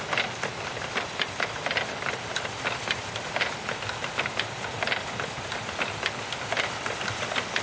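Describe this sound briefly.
Water-wheel-driven mechanical scarecrows beating festival drums: a steady, rapid, uneven clatter of wooden sticks and cams knocking, kept up without a break.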